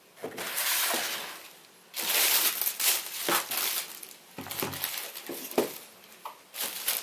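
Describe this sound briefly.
Tissue paper crinkling and a sneaker being handled while it is unpacked from its box: several bursts of rustling.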